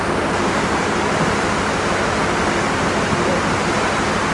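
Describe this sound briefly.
Steady rushing of water churned up by the car ferry MV Pont Aven's propellers as she pulls away from the berth, with a faint low hum of the ship's machinery underneath.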